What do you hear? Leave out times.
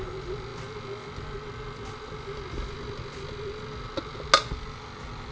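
KitchenAid Artisan stand mixer running on low speed, its flat beater working a stiff, sticky dough: a steady motor hum with a few sharp clicks.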